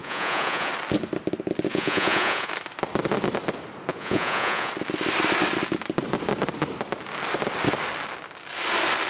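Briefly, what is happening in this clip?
Fireworks display.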